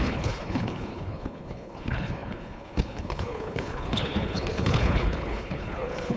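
Soccer ball being kicked and bouncing off a hard indoor floor and wall, a run of irregular thumps and knocks, with scuffing feet.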